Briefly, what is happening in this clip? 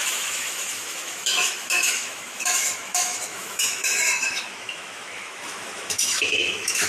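Mashed aubergine, potato and tomato hitting hot oil in a kadhai.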